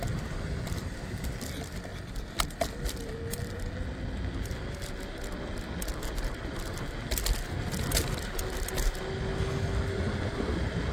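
Riding noise from a scooter in motion: a steady low rumble of wheels on pavement and wind, with scattered clicks and rattles as it goes over bumps, most around two and a half seconds in and again about seven and a half to eight and a half seconds in.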